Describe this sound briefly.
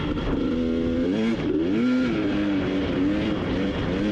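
Off-road vehicle engine running hard, its pitch climbing and dropping with the throttle several times, over a steady noisy rumble.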